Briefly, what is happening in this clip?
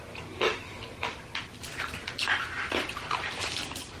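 Wet mouth sounds of someone sucking and chewing a sour lemon hard candy: scattered smacks, clicks and slurps.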